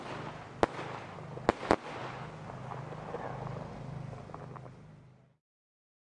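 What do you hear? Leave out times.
Weco XXL Red Star Crossette fireworks battery firing.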